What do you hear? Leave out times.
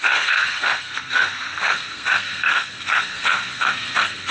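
Sound decoder of a Dapol OO gauge GWR Large Prairie model steam locomotive, playing Jamie Goodman's sound file through a small speaker in the smokebox. Its exhaust beats start slow and quicken into a fast, steady rhythm as the engine gets away.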